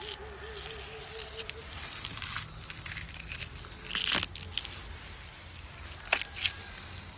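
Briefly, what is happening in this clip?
Handling sounds of the thin membrane being peeled and picked off a raw beef liver on a wooden cutting board, with a few sharp clicks, over a low outdoor rumble.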